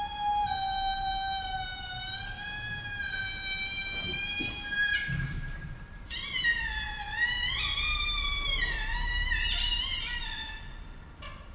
cologne, sachsenring, balloon whistles and kids cry
the whisteling of some ballons on a child's birthday, then the crying of the frightened child
soundmap nrw: social ambiences/ listen to the people in & outdoor topographic field recordings
3 August, 21:21